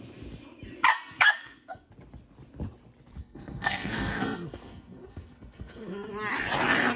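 Small dogs play-fighting: two sharp yaps a little under a second in, then longer rough growling with a wavering pitch, twice.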